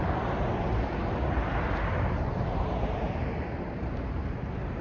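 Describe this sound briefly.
Street ambience of road traffic.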